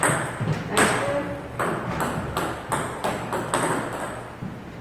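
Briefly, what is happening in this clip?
Table tennis rally.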